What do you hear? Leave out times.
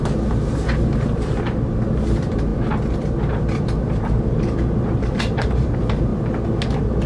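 Large magazine pages of newspaper-like paper being handled and turned.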